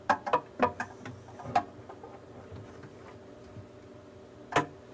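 Hard plastic clicks and knocks from a PVC drain pipe and its fittings being handled and fitted to the overflow's pipe connection: a quick run of clicks in the first two seconds, then one sharp knock near the end. A faint steady hum lies underneath.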